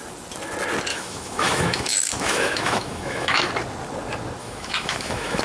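Scattered sharp metallic clicks and taps as a tool and nut are worked on the starter motor's terminal pillar nut. The sharpest click comes about one and a half seconds in.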